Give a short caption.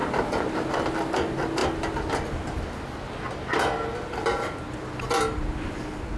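Tin snips cutting through a steel barge capping.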